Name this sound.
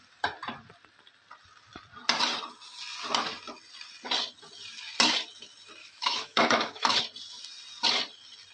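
ladle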